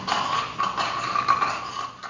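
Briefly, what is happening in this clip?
A scuffle around an office chair at a computer cubicle during a mock choking: irregular knocks and clatter over a thin, steady high squeak.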